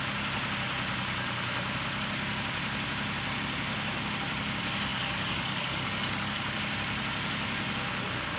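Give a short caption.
A John Deere tractor's engine running steadily under load as it pulls a mounted plow through the soil.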